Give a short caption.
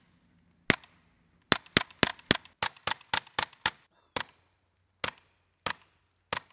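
Suppressed .22 LR shots through a TBA Peacemaker rimfire suppressor, from a pistol and a rifle.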